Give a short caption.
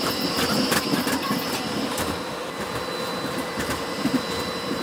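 Melbourne tram running along its track, heard from inside the passenger cabin: a steady rolling rumble with a few sharp knocks from the wheels and rails.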